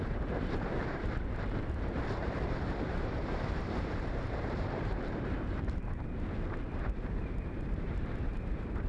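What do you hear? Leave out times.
Strong wind buffeting the microphone of a small camera hanging from a kite string.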